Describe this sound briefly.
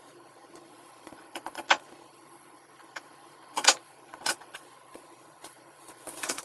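Irregular clicks, taps and rattles of plastic interior trim being handled inside a pickup cab as the headliner is pulled down and the coat hooks are taken out.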